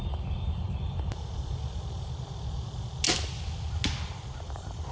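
A bow being shot: the string's sharp snap a little over three seconds in, then a fainter smack under a second later as the arrow hits the distant target. A steady low rumble runs underneath.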